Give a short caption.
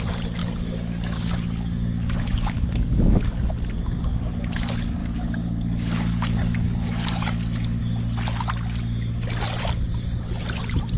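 Shallow sea water lapping and splashing in short irregular bursts close to the microphone, over a steady low hum.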